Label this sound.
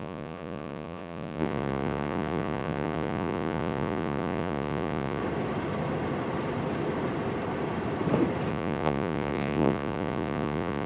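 wind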